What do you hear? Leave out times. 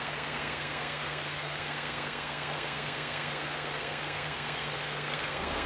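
Steady hiss of a quiet room through the microphone.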